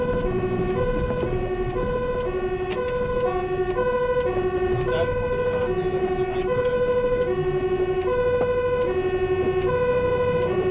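Fire engine's two-tone siren alternating evenly between a low and a high note, heard from inside the cab, with the truck's engine rumbling underneath: the hi-lo warning signal of an emergency run.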